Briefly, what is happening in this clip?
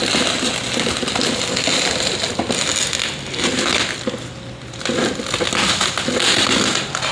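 Plastic packaging and bubble wrap being torn open and crumpled by hand, with irregular crackling and rustling.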